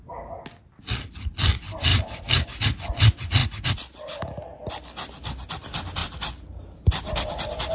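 Lemon peel being zested on a flat stainless steel rasp grater: quick rasping strokes, about four a second, in three runs with short pauses between them.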